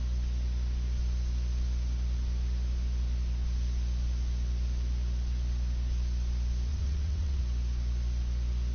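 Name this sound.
electrical hum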